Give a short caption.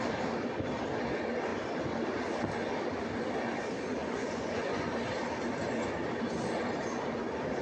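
Train running on the rails, heard from inside a carriage: steady wheel-and-rail noise.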